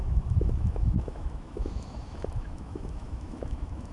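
Footsteps on a tarmac path during a brisk walk: an uneven patter of short steps and low thuds, with light rumble from the phone being carried.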